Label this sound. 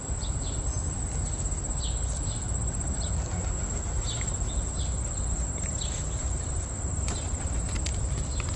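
pigeon wings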